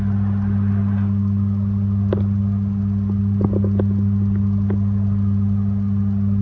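Electric projector screen's motor humming steadily as the screen rolls up into its ceiling housing, with a few light clicks scattered through, the most at about four seconds in.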